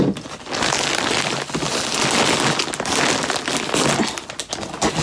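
Plastic wrapping bag crinkling and rustling as it is handled and pulled open, with a few sharp crackles, the loudest about three and a half seconds in.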